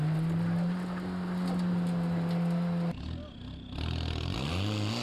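Car engine revving: the revs climb and hold steady for about three seconds, then drop off suddenly. About a second later they climb again under a loud hiss.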